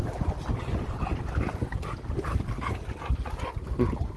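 Dogs wading and splashing through shallow water, with a few short dog whines. Wind rumbles on the microphone throughout.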